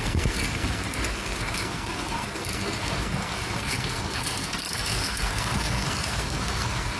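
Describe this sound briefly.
OO gauge model train running on sectional track: a steady rolling rumble from the wheels and motor with fine clicking over the rail joints.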